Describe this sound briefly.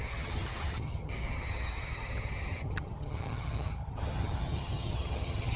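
Aerosol spray-paint can hissing in long sprays, with several short breaks where the nozzle is let go between strokes.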